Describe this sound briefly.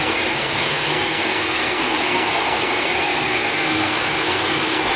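Electric diamond chain saw cutting into a concrete wall: a loud, steady rush of cutting noise over a constant motor hum.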